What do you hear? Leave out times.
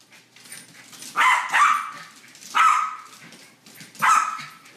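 Small terrier barking in sharp calls.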